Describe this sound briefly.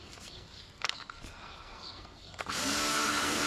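Ingco 1400W electric pressure washer running in bursts as the trigger is pulled: a steady motor hum under the hiss of the water jet spraying a steel wheel and a plastic hubcap.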